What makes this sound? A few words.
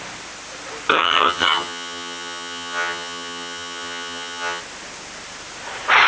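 cough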